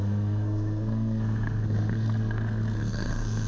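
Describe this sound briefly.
Demolition derby car's engine heard from on board, revving up and dropping back again and again.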